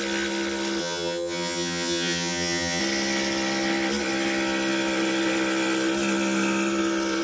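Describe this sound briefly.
Scroll saw running and cutting through a sheet of plywood.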